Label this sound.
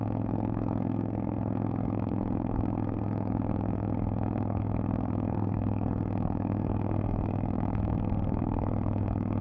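motorcycle engine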